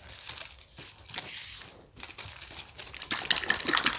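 Crinkling and crackling of disposable plastic gloves and foil as gloved hands work spicy sauce into fried chicken, with a denser run of crackles about three and a half seconds in.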